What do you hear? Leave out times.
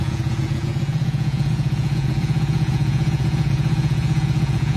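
Ducati Panigale 1299's Superquadro L-twin with an Akrapovič exhaust, cold-started.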